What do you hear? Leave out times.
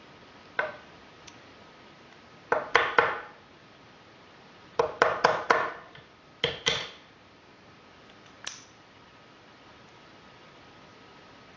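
Metal parts of a Fichet 484 H switch lock cylinder clicking and clinking as they are handled and taken apart. The clinks come in short clusters with pauses between them.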